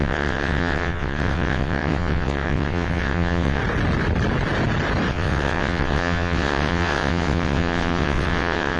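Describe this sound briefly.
Violent storm wind from a small tornado and its straight-line winds buffeting a security camera's microphone: a loud, unbroken rushing noise with a steady high tone running through it.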